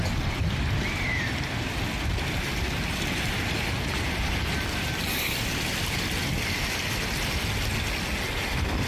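Small bubbler fountain jets splashing into a shallow paved pool: a steady watery hiss, with wind rumbling on the microphone.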